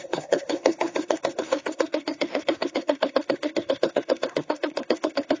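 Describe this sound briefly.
Model horizontal mill engine powered by a single solenoid running, the solenoid clacking in a fast, even rhythm of clicks.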